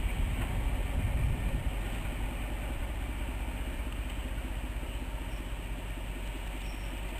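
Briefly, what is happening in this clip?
Diesel locomotive running as it hauls coaches into the station.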